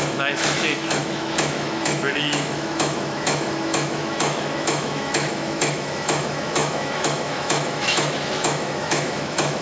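Traditional vertical champagne press's mechanism clicking steadily, about three sharp clicks a second, over a low pulsing hum, while the press is working.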